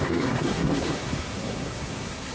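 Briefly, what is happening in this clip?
Steady rain falling with rolling thunder.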